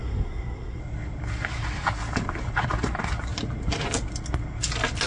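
Soft handling sounds of a leather watch roll being opened and a steel-bracelet watch being moved: a scattered run of light rustles and clicks that starts about one and a half seconds in and grows busier near the end.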